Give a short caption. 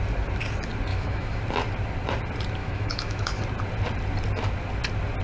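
Close-miked eating: scattered crisp bites and chewing clicks.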